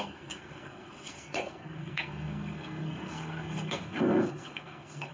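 Scattered clicks and knocks of kitchen utensils being handled, with one louder knock about four seconds in, over a faint low hum.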